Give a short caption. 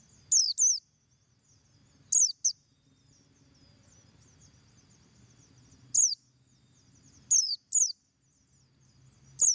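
Oriental white-eye (pleci buxtoni) giving its double call.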